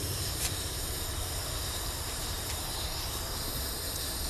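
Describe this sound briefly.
Gas camping stove burner hissing steadily with its ring of flame lit.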